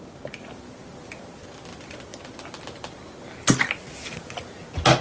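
A plastic water bottle being handled during a drink: faint small clicks, then two sharp knocks about a second and a quarter apart near the end, the second the louder.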